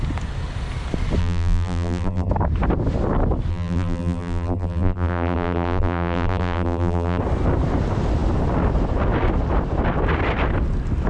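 Wind buffeting the microphone of a camera riding along the road: a heavy low rumble with gusts that swell and fade, getting louder about one and a half seconds in.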